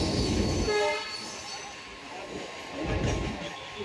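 Train running noise heard from aboard a moving train: a heavy rumble of wheels on track for the first second, then quieter. A short pitched tone sounds about a second in, and a single knock comes a little after three seconds.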